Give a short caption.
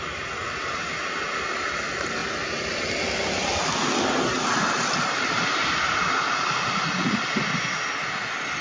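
Jet airliner's turbofan engines running as it taxis.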